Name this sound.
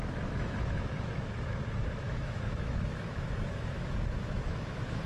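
wind and engine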